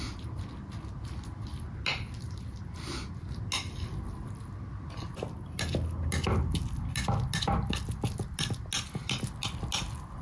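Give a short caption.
Kitchen clatter.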